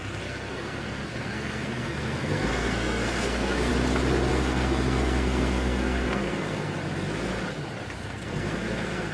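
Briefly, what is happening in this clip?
Land Rover Discovery 2 Td5's five-cylinder turbodiesel engine pulling the vehicle slowly over rough off-road ground, heard from inside the cab.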